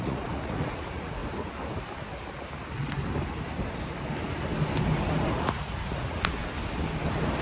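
Steady hiss of falling rain mixed with wind buffeting the microphone of a moving phone, with a few light ticks and a faint low hum of passing traffic in the middle.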